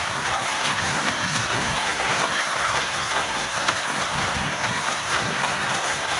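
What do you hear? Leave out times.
Steady heavy rain pattering on surfaces.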